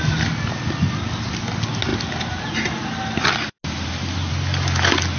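Crumpled aluminium foil crinkling and rustling as it is pulled open by hand and cut with scissors, with scattered sharp crackles and clicks. The sound drops out briefly about three and a half seconds in.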